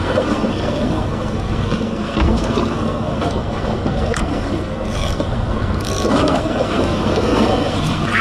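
Yamaha 115 outboard motor idling steadily under wind and water noise, with one sharp knock about two and a half seconds in.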